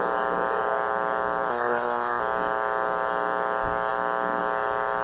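Steady electrical buzz, an even hum with many overtones that holds unchanged throughout.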